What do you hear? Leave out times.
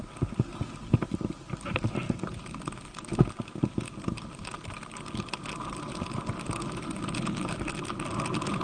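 Skis sliding over snow with the rush of air past the skier, a steady hiss that grows louder as the skier picks up speed.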